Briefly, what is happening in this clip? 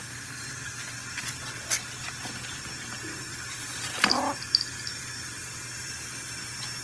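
Cat pawing through shredded-paper bedding in a cardboard box: faint, scattered sharp rustles and clicks of paper and claws on cardboard over a steady low hum.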